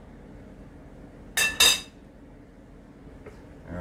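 A metal serving spoon knocked twice against the rim of a dish, two quick clinks with a short ring. The rest is faint room tone.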